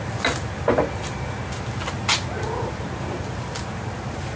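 Clay cooking pots being set down on a metal grate inside a masonry oven: a few short, sharp clinks, the loudest about two seconds in.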